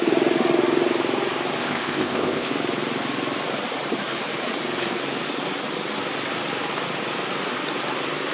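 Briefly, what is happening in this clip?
Steady outdoor background noise with no single clear source.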